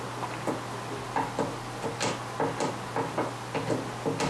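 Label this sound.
push button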